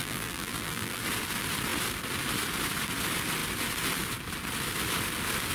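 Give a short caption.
A sparkler burning with a steady fizzing hiss and fine crackle.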